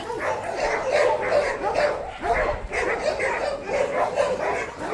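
Dogs barking and yipping without a break, many short calls a second.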